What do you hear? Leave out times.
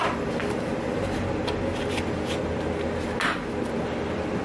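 Plastic push-pin clips being pressed by hand into the top of a Jeep Wrangler JL grille, giving a handful of sharp clicks at irregular gaps.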